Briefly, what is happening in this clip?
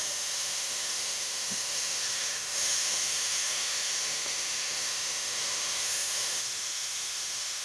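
Grated carrots sizzling steadily as they fry in an aluminium karahi.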